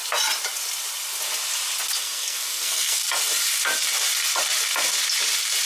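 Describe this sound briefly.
Chicken breast pieces and sweet potato frying in olive oil in a frying pan, stirred with a wooden spatula: sizzling with many small scraping clicks.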